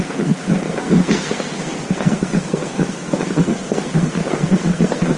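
Low ambience inside a church: scattered soft knocks and shuffles, irregular and unpitched, with no speech.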